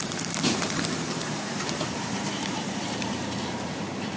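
Crinkling and crunching from eating nuts for about the first second, then steady road traffic noise from a car going by.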